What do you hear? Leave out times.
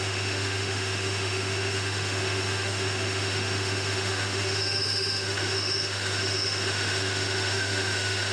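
Boxford lathe running steadily with a strong motor hum while a parting tool cuts off a small pin.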